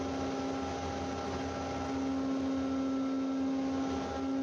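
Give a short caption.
Ship's mooring winch running as it heaves in a mooring rope on its warping head.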